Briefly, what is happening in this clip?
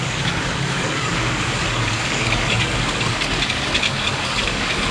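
Model train running round its track, heard from a camera riding on one of its wagons: a steady rumble and whir of wheels on rail and motor, with occasional faint clicks.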